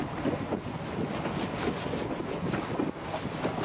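Wind buffeting a camcorder microphone on a boat over choppy sea, a loud, uneven rushing with waves lapping underneath.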